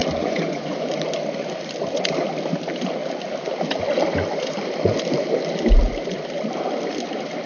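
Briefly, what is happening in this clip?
Underwater ambience in shallow, wave-stirred sea picked up through a camera housing.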